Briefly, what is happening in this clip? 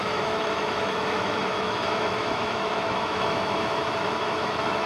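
Bridgeport Series II mill's rear-mounted vertical slotting attachment running, its ram stroking the tool up and down. A steady machine drone with several constant tones.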